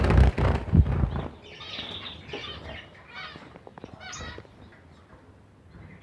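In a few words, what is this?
finch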